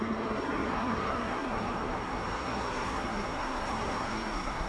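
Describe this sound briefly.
Passing vehicle noise.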